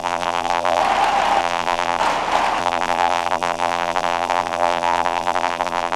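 Audience applauding steadily, with a few voices calling out among the clapping.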